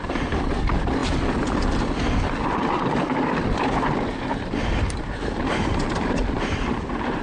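Mountain bike descending a dirt trail: steady rolling tyre and rattle noise, with a few sharp knocks from the bike over rough ground.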